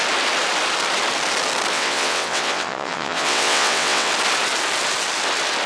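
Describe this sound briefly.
Steady, loud rush of wind buffeting the microphone of a rider speeding down a zip line.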